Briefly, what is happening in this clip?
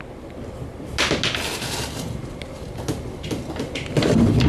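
Cat rummaging in a plastic storage bin of toys: rustling and plastic knocking.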